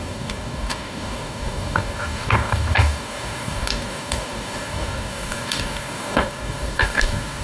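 Cumin seeds frying in hot oil in an earthen pot, crackling and popping in faint, irregular clicks. The two loudest pops come about two and a half seconds in.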